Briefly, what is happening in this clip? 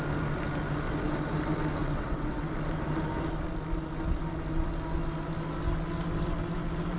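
Electric bike motor whining steadily while riding at speed, its pitch rising and falling gently with speed, over low wind rumble on the microphone.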